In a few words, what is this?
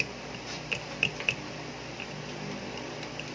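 plastic parts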